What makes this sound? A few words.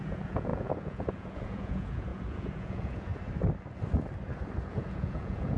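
wind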